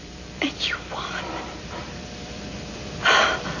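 A pause in a conversation with faint, steady background tone. About three seconds in a person takes a sharp, audible breath, and speech begins just after it.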